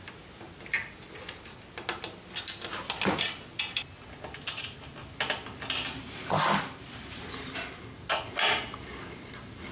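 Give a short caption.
Scattered small metallic clicks and clinks as a bolt and bent washer are fitted and threaded by hand into the steel tube frame of a miter saw stand.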